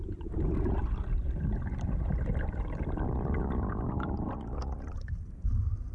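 Underwater bubbling and gurgling with many small clicks, heard on a camera submerged in the water. It fades as the camera rises, and a sharp thump comes as it breaks the surface near the end.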